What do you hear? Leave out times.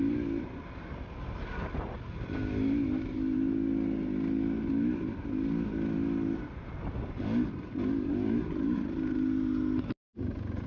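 Enduro dirt bike engine working hard on the trail.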